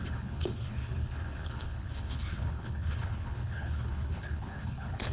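Small plastic toy train cargo pieces handled and set down on carpet: a few faint taps, then one sharp plastic click about five seconds in, over a low steady hum.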